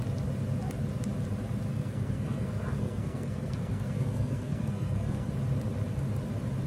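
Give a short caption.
Diced onion and garlic sizzling in sunflower oil in a wok, over the steady drone of a kitchen range hood fan, with a few light clicks of a spatula against the pan.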